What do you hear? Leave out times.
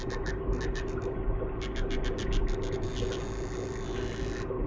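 Danionella cerebrum fish in a tank making four short bursts of rapid, sharp clicks, over a steady hum and low rumble. The clicks are the fish's pulses, made by striking the swim bladder, and are thought to be a communication signal.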